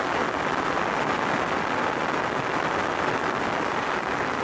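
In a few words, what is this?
rain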